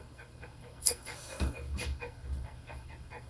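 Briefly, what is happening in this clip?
Yorkshire Terrier–Maltese mix panting quickly and steadily, with a handful of sharp snips of grooming scissors trimming the fur on its front foot.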